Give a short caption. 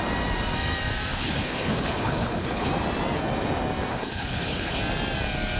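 Electric motors and propellers of a 5-inch FPV quadcopter whining, the pitch wavering up and down as the throttle changes, over a steady rumble of wind on the microphone.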